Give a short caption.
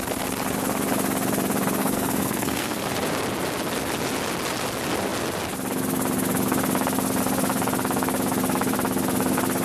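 Helicopter engine and rotor running steadily, heard from inside the cabin.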